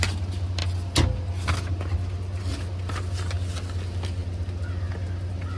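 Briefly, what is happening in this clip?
Steady low hum of an idling vehicle engine under scattered clicks, taps and paper rustles as envelopes are pulled from a metal fee box.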